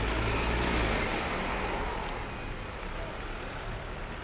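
A low engine rumble with a rushing noise that swells about a second in and then fades, as a motorized vehicle passes, over a steady background of outdoor bustle.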